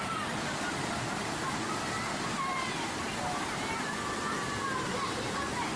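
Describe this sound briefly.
Creek water running steadily in a shallow sheet over a smooth sloping rock slide, an even rushing noise.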